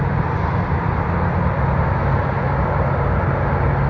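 Steady outdoor background noise with a constant low hum, the sound of traffic or wind on the microphone, and one sharp click just after the start.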